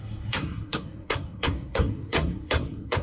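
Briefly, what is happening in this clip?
Hammer tapping a greased brake caliper pin through the caliper until it seats against its stops.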